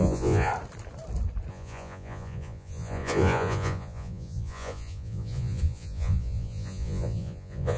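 A few faint animal calls, short and separate, over a low steady rumble.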